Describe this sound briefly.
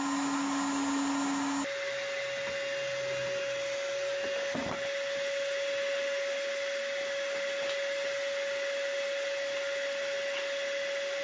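Electric heat gun switched on with a click: its fan motor runs briefly at a lower pitch.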